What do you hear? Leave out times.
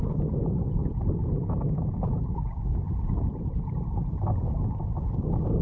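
Underwater sound of a river current heard through a waterproof camera housing: a muffled, steady low rush, with a few sharp clicks.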